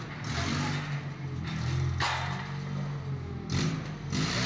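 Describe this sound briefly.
FG14 forklift's engine running and revving as it is driven forward, with several sharp knocks and cracks as the steel forks break through a block wall.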